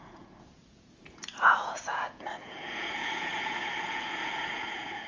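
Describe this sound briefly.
A woman breathing audibly into a clip-on microphone during a yoga breathing exercise.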